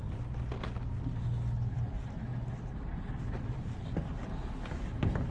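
Fishing boat's engine running with a steady low hum that drops away about one and a half seconds in, under wind buffeting the microphone; a few faint knocks.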